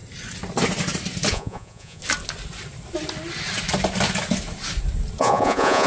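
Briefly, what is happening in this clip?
A small metal pot scraping and knocking against the inside of a large aluminium pot as thick banana mash is scooped out.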